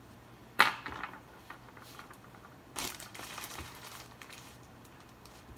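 Plastic bag crinkling as it is handled and tucked under a clay piece: a sharp crackle about half a second in that quickly fades, then a longer rustle around the middle.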